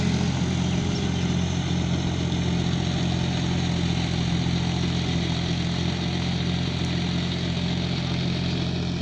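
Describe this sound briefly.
Powertrac Euro 45 Plus tractor's diesel engine running steadily while it pulls a rotary tiller through the soil.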